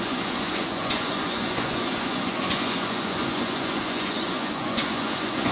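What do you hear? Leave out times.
Semi-automatic flute laminating machine running: a steady mechanical clatter from its rollers and paper feed, with irregular sharp clicks and knocks.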